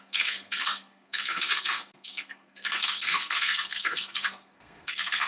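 Computer keyboard typing: irregular runs of keystrokes, with a longer flurry in the middle, as short shell commands are typed. A faint steady hum sits underneath until near the end.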